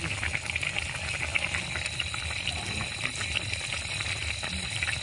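Shrimp curry boiling in an iron kadai: a steady bubbling with many small pops.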